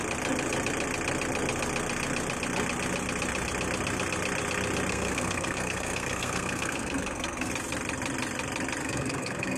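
Mazda Bongo's diesel engine idling with a steady, even clatter, freshly reassembled after a cylinder head repair and running while its radiator is topped up with water.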